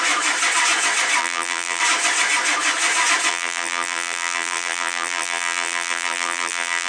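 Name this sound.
engine cranking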